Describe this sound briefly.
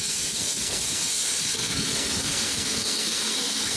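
Class 9F 2-10-0 steam locomotive standing with steam hissing steadily.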